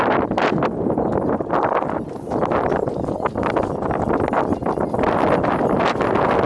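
Wind buffeting the camera microphone in uneven gusts, a rough rushing noise that swells and dips.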